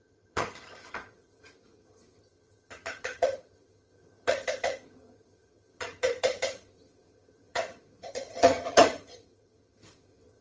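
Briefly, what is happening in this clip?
Cans, a bowl and utensils being handled and set down on a kitchen counter.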